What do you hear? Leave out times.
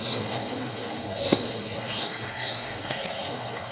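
Outdoor ambience of small birds chirping in short, quick calls, with faint insects trilling under them.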